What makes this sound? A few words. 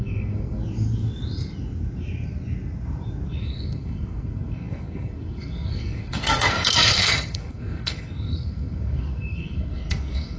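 spray paint can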